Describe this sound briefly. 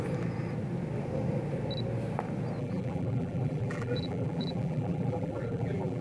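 Canon EOS 5D Mark IV DSLR sounding three short high focus-confirmation beeps.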